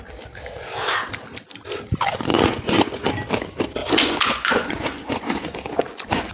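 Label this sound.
pani puri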